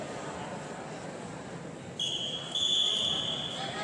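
Referee's whistle blown to start the bout: a short blast about two seconds in, then a longer, louder steady blast that stops just before the end. Arena chatter from the crowd and other mats underneath.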